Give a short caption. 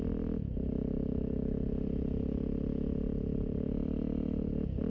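Motocross bike engine running at an easy, fairly steady pace, with small rises and dips in revs, recorded close from on the bike.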